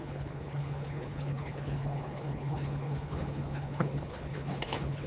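Steady low hum and rushing noise of kitchen equipment, with a few light wooden knocks as wooden steaming boxes and their lids are set down, mostly near the end.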